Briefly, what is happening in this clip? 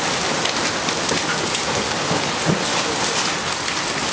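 Heavy rain mixed with small hail falling on concrete: a steady, dense hiss with many sharp ticks of pellets striking.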